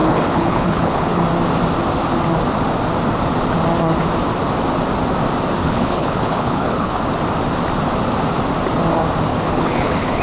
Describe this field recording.
Report of a Ruger MKII across alpine lake, call of an eagle, bees.